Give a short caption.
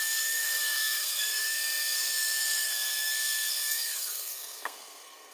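Handheld plunge router running steadily with a high whine while cutting a 3/16-inch-deep groove in 3/4-inch maple plywood along a clamped level as a guide.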